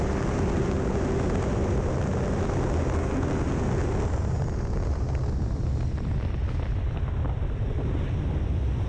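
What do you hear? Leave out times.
Sea-Doo RXT-X personal watercraft running at speed.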